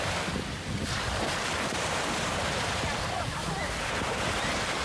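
Small sea waves breaking and washing up on a sandy shore in a steady hiss, with wind buffeting the microphone.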